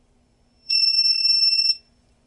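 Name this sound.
buzzer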